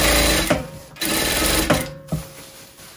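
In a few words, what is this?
sewing machine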